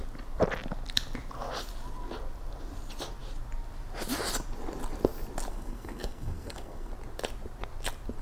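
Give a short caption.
Close-miked chewing and biting of a soft fresh-cream castella cake: a steady run of small, irregular mouth clicks and smacks.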